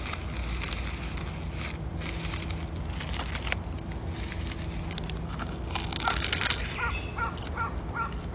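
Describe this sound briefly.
Plastic film wrapper of a convenience-store rice ball crinkling and tearing as it is peeled open, with sharp crackles at the pulls. Birds chirp faintly in the background.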